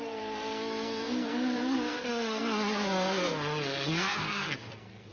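A Nissan rally car's engine running hard on dirt. It holds a steady high pitch, drops about three and a half seconds in, picks up again briefly and cuts off near the end. A hiss of dirt and gravel thrown up by the tyres runs over the engine note.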